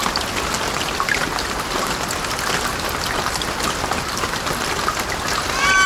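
Water trickling and splashing steadily from a stone garden fountain. Near the end, a louder, high, drawn-out call that falls slightly in pitch rises over the water.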